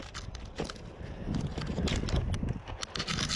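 Wind buffeting the microphone of a chest-mounted camera during an electric kick scooter ride on a concrete sidewalk, with frequent short scraping clicks over the rumble.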